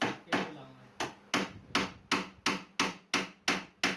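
Hammer striking a cabinet frame in a steady run of about a dozen blows, roughly three a second, each with a short ring.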